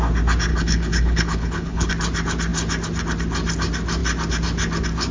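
Coin scratching the coating off a scratch-off lottery ticket in rapid, even back-and-forth strokes.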